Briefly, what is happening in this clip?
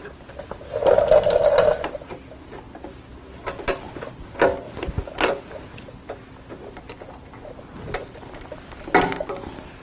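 Plastic push pins being pried out of a plastic bumper trim piece with a panel popper tool: irregular clicks and snaps.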